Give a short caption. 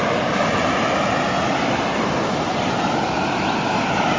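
Steady rushing of a river in flood, its muddy water churning in rapids.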